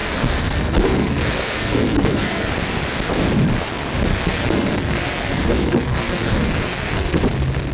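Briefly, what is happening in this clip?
Fireworks going off at close range: a dense, continuous crackling hiss from glittering crackle effects.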